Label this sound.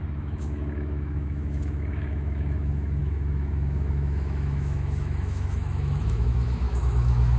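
engine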